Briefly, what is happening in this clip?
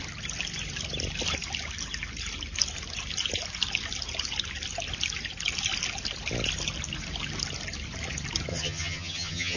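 Water trickling and splashing steadily into a koi pond, an even, continuous hiss.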